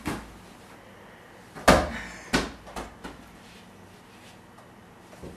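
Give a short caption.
A football kicked and bouncing in a small room: a series of dull thumps off the floor and furniture.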